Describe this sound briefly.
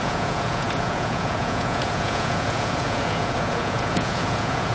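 A fire engine's motor running steadily while it pumps a hose line, under a continuous rushing hiss of water spray and the burning house, with a few sharp cracks.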